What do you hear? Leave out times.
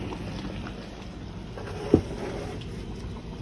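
Onion gravy simmering in a skillet, a steady low bubbling.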